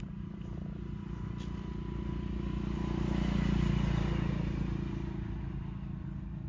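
An engine passing by: a low hum that grows louder to a peak about three and a half seconds in, then fades away.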